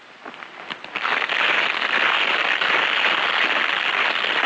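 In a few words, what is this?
welding arc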